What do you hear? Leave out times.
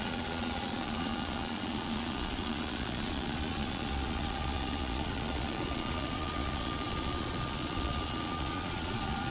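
Helicopter turbine engines and rotor running, heard from inside the cabin: a loud steady noise with several steady whining tones.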